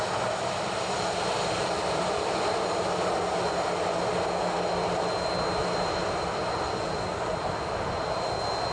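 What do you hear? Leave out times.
Boeing 737-700 Business Jet's twin CFM56-7 turbofans running at taxi power.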